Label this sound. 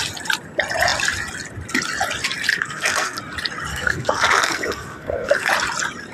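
wading footsteps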